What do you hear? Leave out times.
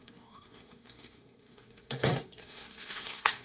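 A package's wrapping crinkling and rustling as it is handled.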